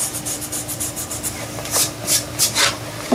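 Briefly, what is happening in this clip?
A pencil drawing along a ruler on bare sanded wood: faint runs of quick, repeated scratching strokes.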